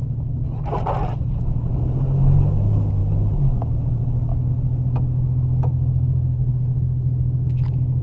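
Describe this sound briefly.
Vehicle engine heard from inside the cab while driving a rough dirt trail: a steady low drone whose pitch steps up and down as the throttle changes.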